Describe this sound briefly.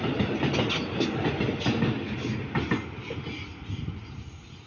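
Freight train's container wagons rolling past close by, the wheels clacking over the rail joints in a rapid, irregular clatter.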